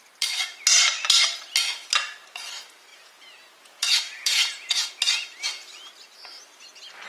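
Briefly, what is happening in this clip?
Kitchen cooking sounds: a steady hiss of fish stew simmering in a black pot.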